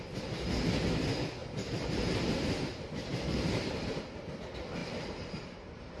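GO Transit bilevel passenger coaches rolling past at speed: steady wheel and rail noise with clickety-clack over the rail joints, easing off a little over the last few seconds.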